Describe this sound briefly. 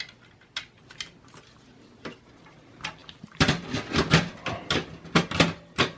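Plastic SATA and power cable connectors and the hard-drive caddy clicking and rattling as they are handled and pushed onto a hard drive.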